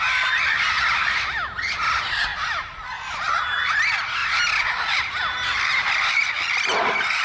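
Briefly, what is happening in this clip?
A flock of blue-fronted Amazon parrots squawking, many harsh calls overlapping without a break.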